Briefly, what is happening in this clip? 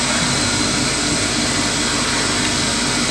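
Thin stream of tap water running steadily from a kitchen faucet into a stainless steel sink, an even hiss.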